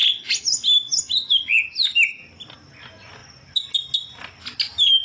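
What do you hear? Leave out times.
Greater green leafbird (cucak ijo) singing in four loud bursts of rapid chattering notes and sweeping whistles, with short pauses between them.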